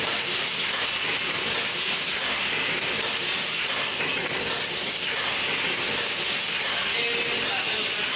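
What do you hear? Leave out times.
Automatic centre-spout sachet packing machine running, cycling with a steady, repeating mechanical clatter.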